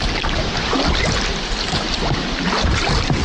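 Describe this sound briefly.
Water lapping and splashing in small irregular bursts against the hull of an inflatable rubber dinghy.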